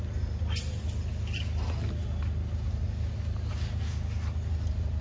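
A steady low hum throughout, with a few brief crackles and rustles of branches and leaves as monkeys climb a tree, about a second in, around two seconds and near four seconds.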